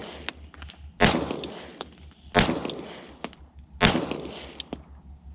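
Springfield 1911 pistol in .45 ACP firing three single shots about a second and a half apart, each a sharp crack with a short decay. Light clinks fall between the shots.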